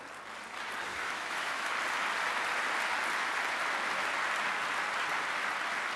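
Audience applauding; the clapping swells about a second in and then keeps up steadily.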